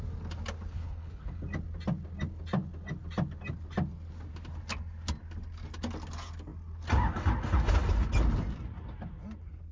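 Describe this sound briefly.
Small helicopter's engine being started: clicks.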